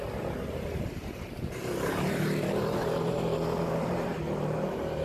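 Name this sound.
vehicle engine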